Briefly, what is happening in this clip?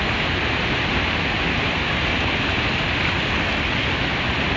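White-water river rapids and a waterfall rushing steadily, an even, unbroken hiss of churning water.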